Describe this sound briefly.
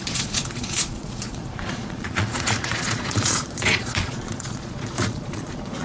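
Crunchy slime squeezed and worked by hand, giving faint, scattered crackles and small pops.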